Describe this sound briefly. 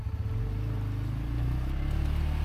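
CFMoto CForce 520L ATV's single-cylinder engine running under load while plowing snow, its revs rising and falling.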